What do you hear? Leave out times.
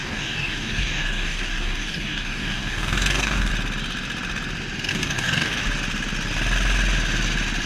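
Go-kart engines running during a race, the engine note rising and falling with the throttle.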